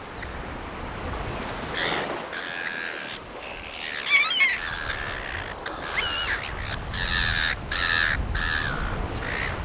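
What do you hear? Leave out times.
Birds calling.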